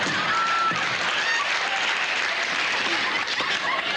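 Studio audience applauding and laughing, a steady unbroken wash of clapping.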